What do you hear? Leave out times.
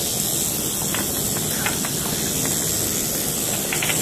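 Hexbug Nano vibrating bug toys buzzing and rattling on a tabletop, a steady hissing chatter.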